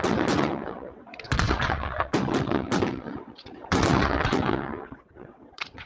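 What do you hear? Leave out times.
Bolognese-style aerial fireworks barrage.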